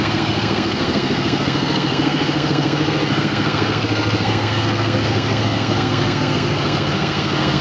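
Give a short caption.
Sawmill engine running steadily with an even, low pitched hum.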